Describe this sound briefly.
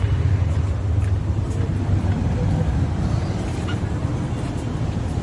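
Steady low rumble of street traffic.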